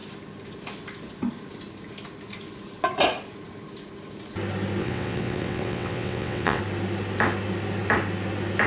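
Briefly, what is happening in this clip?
Bacon strips sizzling in a non-stick frying pan, a steady hiss.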